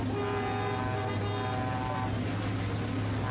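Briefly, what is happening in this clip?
Truck air horns sounding in about four blasts of differing pitch, over the steady low drone of a running truck engine.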